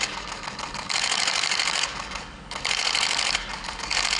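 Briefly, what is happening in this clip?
Press cameras firing rapid shutter bursts during a posed group photo.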